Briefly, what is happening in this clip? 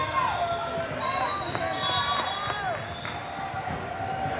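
Indoor volleyball match in a large echoing sports hall: many overlapping voices of players and spectators, with the thuds of the volleyball being hit and bouncing on the court.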